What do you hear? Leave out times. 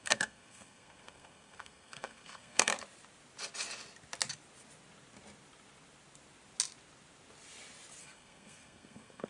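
Long fingernails tapping, flicking and scratching the ball-tipped plastic pins of a new paddle hairbrush, in scattered light clicks and scratches.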